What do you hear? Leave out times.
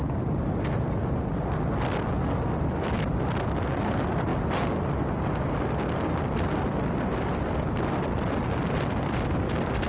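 Heavy wind buffeting the microphone on a moving motorcycle, over the steady running of its engine.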